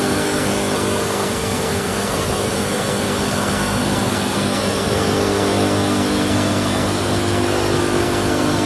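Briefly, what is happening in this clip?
Machinery running.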